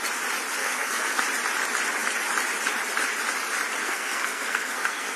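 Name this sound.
applause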